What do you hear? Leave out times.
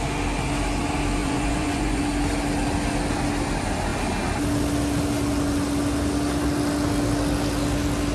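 Potato harvester running.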